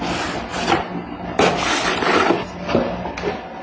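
Handling noise as a trolling motor is moved about in its cardboard box: two stretches of rustling and scraping, with a few short knocks, the loudest right at the end.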